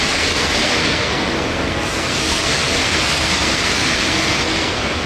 Rijeka, Croatia, Kantrida, SwimingPool - OpeningDays